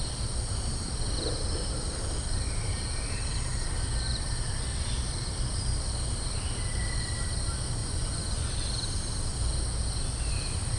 獅潭鄉中豐公路, Miaoli County - Early in the morning
Early in the morning next to the road, Insects, Chicken cry, Binaural recordings, Sony PCM D100+ Soundman OKM II